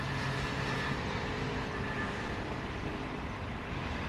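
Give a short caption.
Embraer Legacy 600's two rear-mounted Rolls-Royce AE 3007 turbofans running steadily at taxi power.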